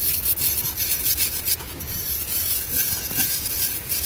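Round makeup brush rubbing contour onto a foam mannequin head: faint scratchy brush strokes in quick, irregular succession.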